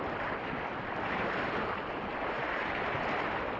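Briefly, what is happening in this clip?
Small waves breaking and washing over a shallow rock reef.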